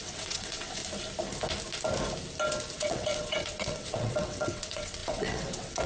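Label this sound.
frying onions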